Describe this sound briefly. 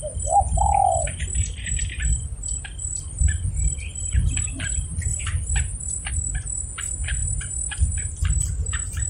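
Yellow bittern nestlings giving quick, high begging chirps in the nest, over a steady high-pitched drone.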